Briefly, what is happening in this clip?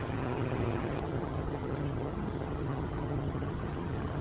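Street ambience of road traffic.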